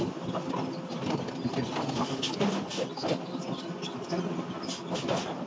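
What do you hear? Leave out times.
Forging-shop machinery running, a continuous mechanical din with frequent irregular metallic clanks and knocks.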